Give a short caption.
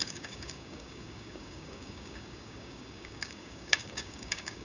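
Russian dwarf hamster chewing a dried worm.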